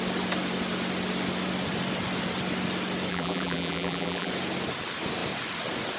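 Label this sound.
bulldozer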